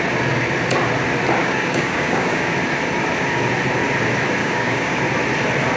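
A cleaver chops into tuna on a wooden block, giving a few sharp knocks in the first two seconds. Behind them is a loud, steady fish-market din.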